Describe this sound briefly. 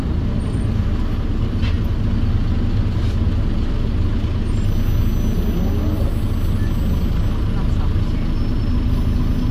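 Mercedes-Benz O405 city bus's OM447h horizontal six-cylinder diesel idling steadily while the bus stands still, heard from inside the passenger cabin.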